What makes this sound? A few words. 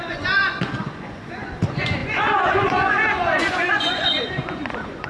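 football kick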